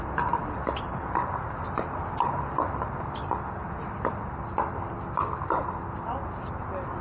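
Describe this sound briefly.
Pickleball paddles hitting a plastic ball in a rally.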